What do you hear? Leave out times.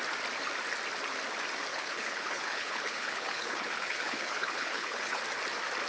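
Swift mountain river, the Matter Vispa, rushing steadily over rocks.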